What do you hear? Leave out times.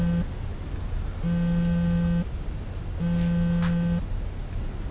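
Telephone ringing tone heard through a phone's earpiece.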